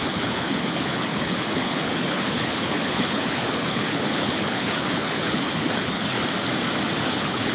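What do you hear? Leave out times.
Muddy flash-flood torrent churning down a stony riverbed.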